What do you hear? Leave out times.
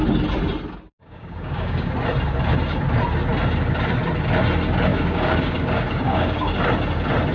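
A vehicle's back-up alarm beeping steadily on and off over heavy machinery noise at a garbage dump. After a short break the beeping has stopped, and garbage truck engines keep running with a low rumble.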